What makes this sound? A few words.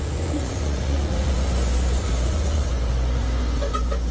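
truck engine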